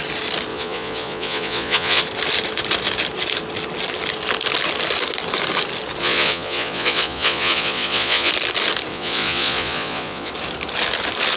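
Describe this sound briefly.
Jewelry packaging and pieces being handled and sorted.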